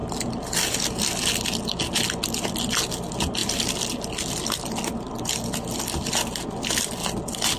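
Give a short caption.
Plastic packaging around a sling bag crinkling and crackling as hands handle it and pull it open, a continuous run of small crackles.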